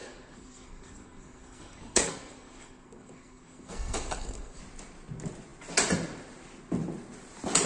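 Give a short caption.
Hand slaps on the large plastic light-up push buttons of a reaction-time wall game: sharp knocks at an uneven pace, about ten in all, some in quick pairs, over a low steady hum.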